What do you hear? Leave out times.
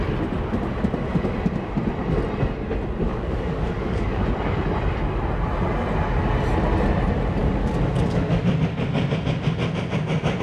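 Steam-hauled passenger train passing close by: steady rumble and clatter of wheels on the rails.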